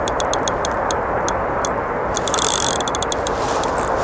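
Daiwa Regal Bite Run spinning reel clicking in quick, even ticks, about six a second, as a hooked fish is reeled in. There is a short rush of hiss about halfway through.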